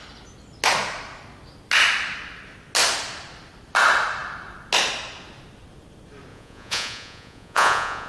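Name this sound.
hits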